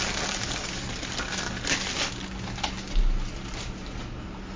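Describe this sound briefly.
Packaging rustling and crinkling as a diamond-painting kit is unpacked by hand.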